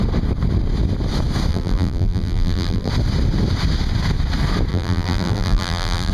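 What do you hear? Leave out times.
Wind rushing over the microphone of a camera carried by a skier going downhill: a loud, steady rumble, with the hiss of skis sliding on snow.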